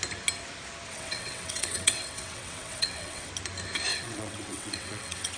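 Metal spoon clinking against a bowl as soup is spooned out, a scatter of sharp light clinks several times.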